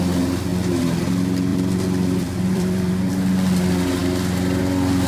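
Gas lawn mower engine on a homemade remote-controlled robotic mower, running steadily.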